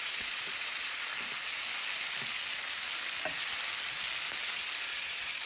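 Jackfruit chunks, sliced onion and garlic sizzling steadily in oil in a nonstick pan as they are stir-fried with a spatula. There are a few light knocks of the spatula against the pan, the clearest about three seconds in.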